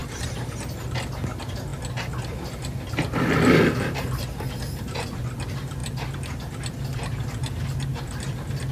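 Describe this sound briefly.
Clocks ticking quietly over a steady low room hum.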